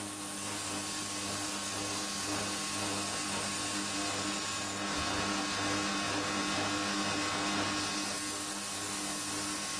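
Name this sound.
file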